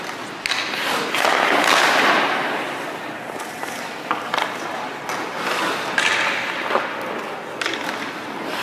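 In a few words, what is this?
ice skates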